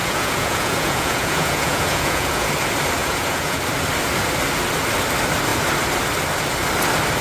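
Heavy rain falling in a forest: a steady, even hiss.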